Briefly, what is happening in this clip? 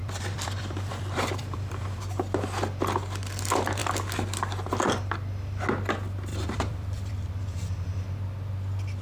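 Clear plastic packaging wrap crinkling in the hands in irregular bursts.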